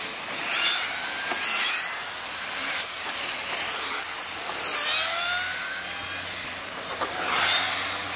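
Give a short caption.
Radio-controlled racing cars lapping an asphalt track. Their motors whine in repeated rising and falling sweeps as they accelerate, brake and pass by.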